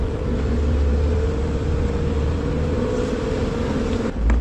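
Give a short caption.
Jeep engine running steadily with a constant hum, and several short low rumbles of wind hitting the microphone.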